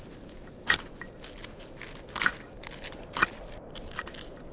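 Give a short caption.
Small wood kindling fire crackling.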